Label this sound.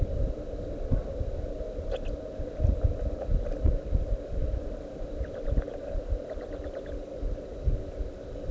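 hum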